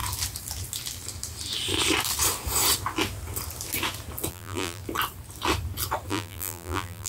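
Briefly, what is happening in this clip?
A person chewing a mouthful of kimchi and steamed sweet potato with the mouth closed, quietly.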